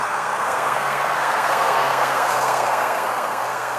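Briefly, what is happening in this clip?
Road traffic heard from the roadside: a continuous rush of tyre and engine noise from passing cars.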